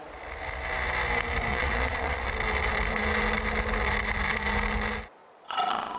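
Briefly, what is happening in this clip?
Motorcycle engine running as the bike is ridden.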